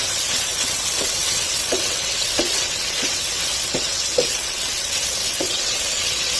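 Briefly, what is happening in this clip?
Beef mince and frozen peas sizzling in a nonstick frying pan while a wooden spatula stirs them.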